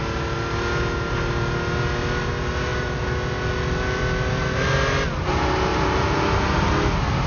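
Air-cooled Porsche 911 (964) flat-six pulling hard, its pitch climbing slowly, then dropping sharply at an upshift about five seconds in and climbing again in the next gear. Wind and road noise run under it.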